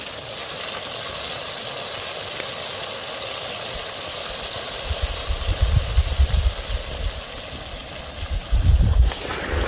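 Bear meat and onions sizzling steadily in a cast iron pot over a campfire. From about halfway through, low buffeting rumbles on the microphone join in, with a louder bump near the end as the sizzling fades.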